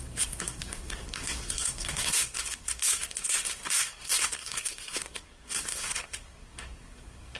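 Clear plastic packaging crinkling and rustling in the hands as it is opened, a quick run of small crackles that thins out near the end.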